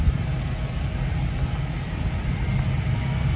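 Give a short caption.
Low, irregular rumble of wind buffeting the microphone.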